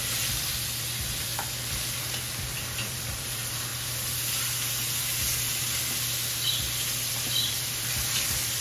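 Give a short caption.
Beef short ribs sizzling steadily as they brown in hot olive oil in a cast iron Dutch oven. A few light clicks come as metal tongs turn the ribs.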